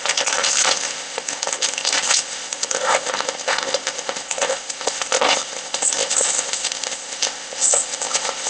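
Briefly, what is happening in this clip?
Small hard objects, likely metal parts and tools, clinking and clattering as they are handled on a workbench.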